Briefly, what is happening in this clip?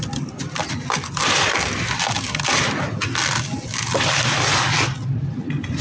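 Dry, dusty concrete lumps crushed and crumbled by hand: gritty crunching with many sharp crackles, and grit trickling back into the tub.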